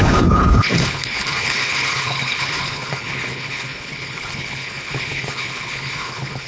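A heavy wheel loader's engine running with its backup alarm beeping, cut off abruptly about a second in. It gives way to a faint, muffled steady hum and splashing of a vehicle driving through deep floodwater, slowly fading.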